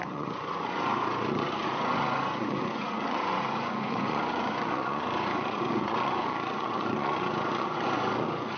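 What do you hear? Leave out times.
Oreck Orbiter orbital floor machine running steadily, its bonnet pad scrubbing over carpet with a constant motor hum.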